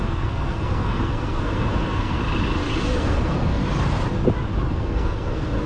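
Wind rushing over the microphone and road noise from a moving motorcycle, a steady low rumble, with one brief knock about four seconds in.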